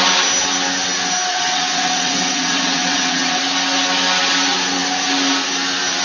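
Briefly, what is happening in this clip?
Blade mCPX brushless micro RC helicopter spooling up.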